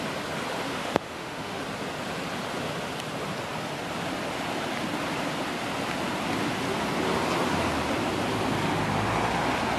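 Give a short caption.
Stream in spate after heavy rain: fast, muddy floodwater rushing steadily.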